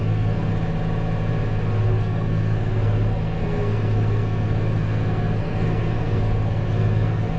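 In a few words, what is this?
tractor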